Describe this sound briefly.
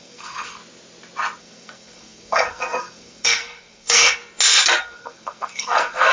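Metal clicks, knocks and clanks of a bicycle headset being taken apart as the fork's steerer tube is drawn out of the head tube.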